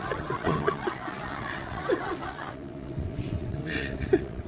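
A man chuckling and laughing, breathy and broken, easing off about halfway through.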